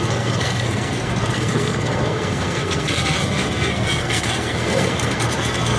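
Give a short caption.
Tour boat's engine running with a steady low drone as the boat moves slowly through the bay.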